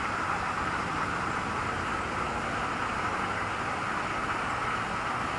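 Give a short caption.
Steady, even outdoor hiss with no distinct sounds in it.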